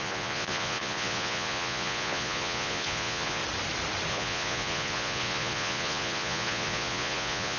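Light rain: a steady hiss with scattered drops ticking close by, a few sharper ones just after half a second in.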